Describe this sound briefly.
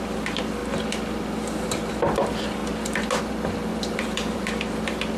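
Rubber spatula stirring thick pudding in a stainless steel pot, with scattered light clicks and taps as it scrapes and knocks against the pot's sides.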